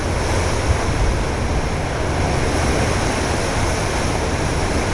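Hurricane wind rushing through palm fronds and trees and buffeting the microphone: a steady rush with a heavy low rumble. The storm's west side is arriving just after the eye, with the wind picking up.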